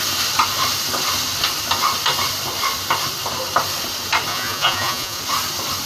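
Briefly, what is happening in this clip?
Chopped onions, sesame seeds and cashews frying in a little oil in a kadhai, with a steady sizzle. The stirring spoon scrapes the pan and knocks against it in about a dozen irregular sharp clicks.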